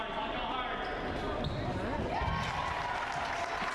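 A basketball bouncing on a hardwood gym floor, with a few dull thumps about two and a half seconds in, over the voices and chatter of a crowd in the gym.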